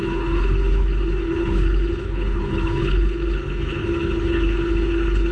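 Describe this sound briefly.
A John Deere 6930 Premium tractor's six-cylinder diesel engine runs steadily as the tractor drives along, heard close up. The drone carries a steady whine that wavers slightly in pitch, with a heavy low rumble that grows louder at times.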